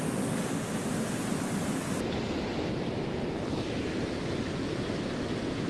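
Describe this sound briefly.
Fast river water rushing steadily over rapids, a loud even white-water noise.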